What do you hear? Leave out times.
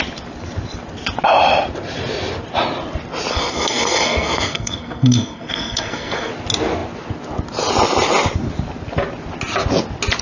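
A person eating spicy noodles with metal chopsticks.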